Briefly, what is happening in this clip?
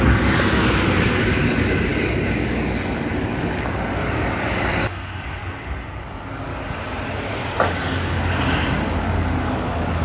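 Road traffic: a vehicle passing swells and fades over a steady hum.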